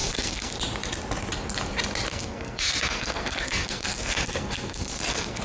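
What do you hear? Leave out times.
Retail packaging of a new SD card being opened by hand: irregular crinkling, tearing and crackling, with sharp clicks and a few louder rustles.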